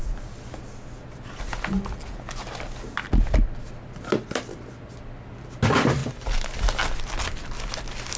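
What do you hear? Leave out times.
Hands opening a trading-card box and taking out its contents: scattered knocks and clicks of the cardboard box and a plastic card holder.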